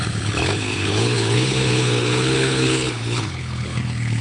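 Small dirt bike engine revving as the rider pulls away: the pitch climbs over the first second or two and holds, then drops back to a lower steady note about three seconds in.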